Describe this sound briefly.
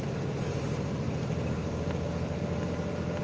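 Semi-trailer truck driving, its engine and tyre noise heard from the cab.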